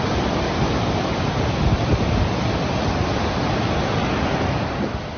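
River rapids: a steady rush of white water pouring over rocks, easing a little near the end.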